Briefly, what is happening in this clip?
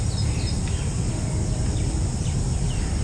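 Bird calls outdoors.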